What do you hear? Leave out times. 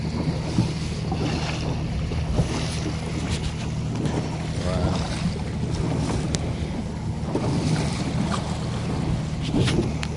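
Yamaha outboard motor on a Boston Whaler running with a steady low hum, under wind on the microphone and the wash of water along the hull.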